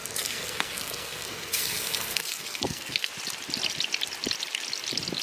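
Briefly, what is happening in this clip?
Batter-coated bitter gourd slices frying in a pan of hot oil over a wood fire.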